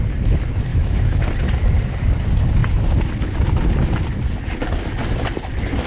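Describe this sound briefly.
Wind buffeting the camera microphone on a fast mountain-bike descent, over tyres rolling on hard-packed dirt. Frequent clicks and rattles come from the bike over the jumps.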